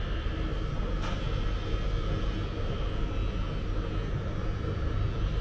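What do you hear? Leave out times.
Steady background hum and hiss with a faint even whine, and no distinct events.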